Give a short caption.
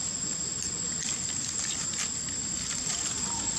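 Monkeys moving about on dry leaf litter: scattered light crackles and ticks over a steady high-pitched hum.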